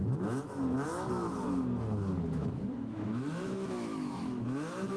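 TVR Typhon's straight-six engine being revved hard, its pitch climbing and dropping several times in quick succession.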